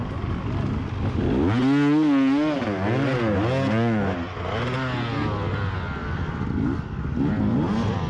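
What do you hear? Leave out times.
Two-stroke enduro dirt bike engine revving up and down under load.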